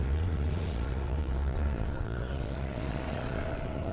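M8 High-Speed Tractor's Continental AOS-895 six-cylinder air-cooled petrol engine running steadily as the tracked vehicle drives, its note rising slightly past halfway. A steady whine joins about three seconds in.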